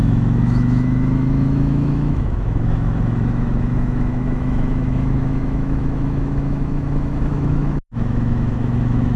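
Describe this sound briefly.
KTM 790 Adventure R's parallel-twin engine under way on the road, with a rush of wind.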